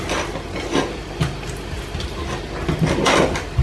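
Hands mixing sliced raw onion into pieces of raw meat on a ceramic plate: faint, irregular handling noise with a few light taps against the plate, a little louder about three seconds in.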